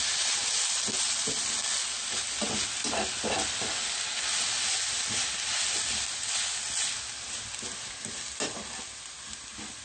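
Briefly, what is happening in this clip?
Red chili spice paste sizzling in hot oil in a non-stick frying pan as a spatula stirs it through toasted desiccated coconut, scraping the pan with repeated irregular strokes.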